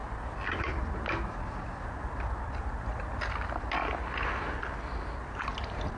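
Pool water lapping and splashing against a small floating quadcopter drone, heard close up from its onboard camera. There are a few short, irregular splashes and knocks over a low steady rumble, and no motors are running.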